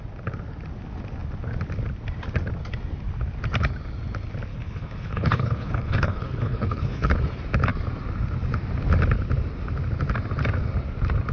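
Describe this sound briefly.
A Toyota Tacoma rolling down a rough dirt trail.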